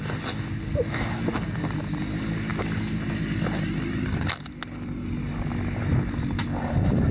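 Footsteps crunching on snow-covered lake ice, with scattered clicks, over a steady engine hum. The hum breaks off briefly about four and a half seconds in.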